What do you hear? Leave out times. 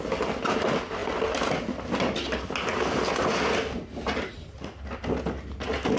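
Cardboard box and clear plastic packaging insert being handled and slid apart, faint rustling and scraping on and off as the box is opened.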